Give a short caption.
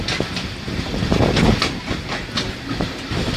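Narrow-gauge train carriage running along the track: a continuous rumble.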